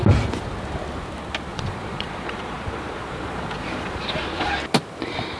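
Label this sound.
knock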